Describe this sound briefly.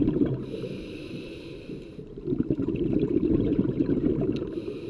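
Scuba diver breathing through a regulator underwater: a short hiss on each inhale.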